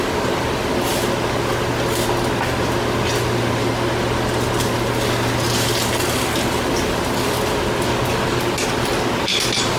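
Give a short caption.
A spatula and fork scraping and tapping lightly in a frying pan over a steady low hum.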